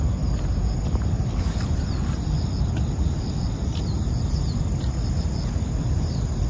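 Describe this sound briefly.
Insects trilling steadily in the grass, a constant high shrill, over a low steady rumble.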